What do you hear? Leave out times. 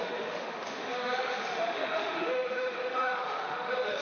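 Announcer's voice over a public address system, echoing through a large ice hall, talking without pause.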